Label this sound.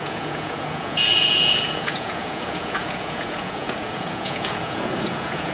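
ladle stirring pot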